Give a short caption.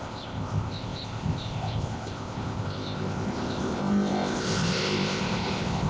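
Brass choir of trombones, horns and tuba playing a slow chorale from high on a church tower, heard from far off.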